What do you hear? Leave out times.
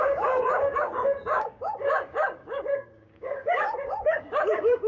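Many shelter dogs barking and yelping at once in a near-continuous, overlapping chorus.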